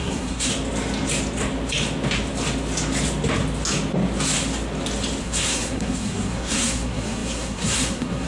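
Roti dough being kneaded by hand: faint soft squishes and light knocks at an irregular pace, with one slightly louder thump about halfway through.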